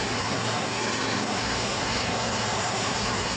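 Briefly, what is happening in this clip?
John Deere GT262 garden tractor engine running steadily under load while its front blade pushes snow.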